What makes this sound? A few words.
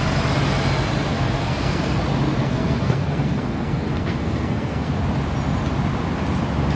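traffic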